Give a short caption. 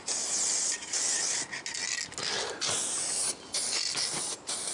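Aerosol spray can of direct-gloss car paint hissing in short bursts with brief breaks between them, as panel edges are sprayed. The can is nearly empty.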